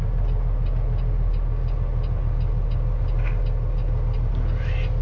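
Semi truck's diesel engine running at low speed, a steady low drone heard from inside the cab, with faint quick regular ticking over it.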